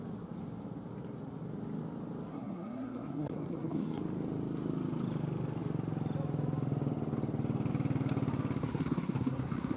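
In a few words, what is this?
motorcycle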